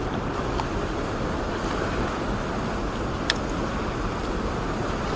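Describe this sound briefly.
Steady rushing of whitewater rapids, the river running high through an open dam.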